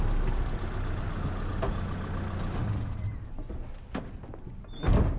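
An SUV pulling up with a low engine rumble, then a few light clicks, and a car door slamming shut about four and a half seconds in.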